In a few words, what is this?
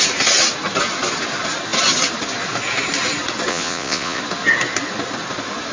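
bedding rustle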